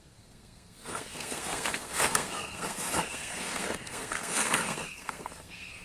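Irregular rustling and crunching with scattered clicks, as of someone moving on the forest floor, for about four and a half seconds. A short chirping call is heard near the end.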